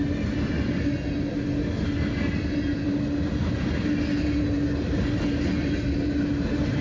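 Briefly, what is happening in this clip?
Crude oil tank cars of a freight train rolling past close by: a loud, even rumble of steel wheels on rail, with one steady tone running through it.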